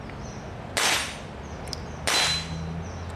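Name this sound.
gunshot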